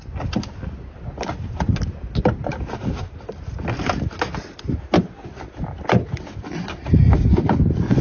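Plastic rear hatch trim panels of a Toyota Grand Highlander being worked by hand, with a handful of sharp clicks from the trim clips snapping, the loudest about five and a half seconds in, over low rubbing and handling noise.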